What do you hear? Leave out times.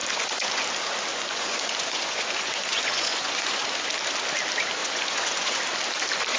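Steady outdoor patter: a dense hiss of fine crackles like light rain falling on water and leaves, even throughout, with no clear calls.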